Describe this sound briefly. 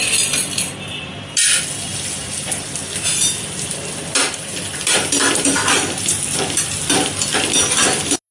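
Edible gum (gond) frying in hot ghee, sizzling and crackling with many sharp pops.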